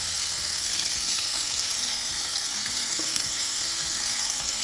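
Chickpeas and radish greens frying in oil in a pan on a gas stove: a steady sizzle over a low, steady hum.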